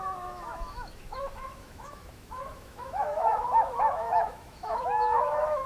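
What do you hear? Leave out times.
A pack of hunting hounds baying in full chase after a white-tailed deer, several dogs calling over one another in rising-and-falling howls.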